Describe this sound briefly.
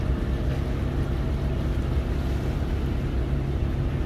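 Steady low engine drone with wind and water noise.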